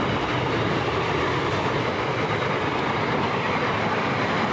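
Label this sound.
freight train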